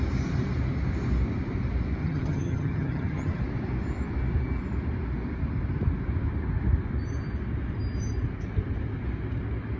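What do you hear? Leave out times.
CSX freight train of empty oil tank cars rolling past at close range, with a steady clatter of wheels on rail.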